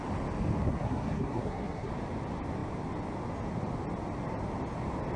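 Wind buffeting the microphone over the steady wash of surf breaking on the beach, with a stronger gust about half a second in.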